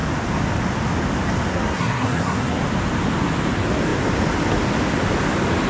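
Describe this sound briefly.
Steady rushing roar of Lava Falls Rapid's whitewater, growing slowly louder as the raft drifts toward it.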